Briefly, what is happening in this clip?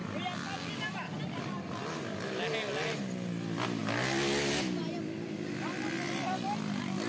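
Racing dirt-bike engines revving up and down as motorcycles ride round a motocross track, with voices over them.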